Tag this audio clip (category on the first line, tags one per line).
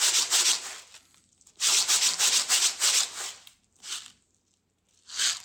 Sound effects > Human sounds and actions
rattling
pieces
sprinkles
shaking